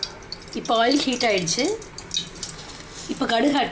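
A voice speaking in two short stretches, with faint light drips of water between them.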